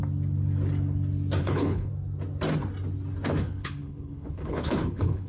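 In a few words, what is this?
truck bed slide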